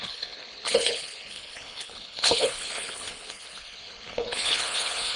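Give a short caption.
Meat and vegetables frying on a round hotplate over a campfire, a sizzle that swells and fades.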